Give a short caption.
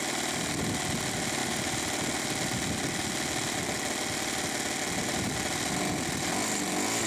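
Thunder Tiger 52 four-stroke glow (nitro) engine on a radio-controlled model plane, running steadily.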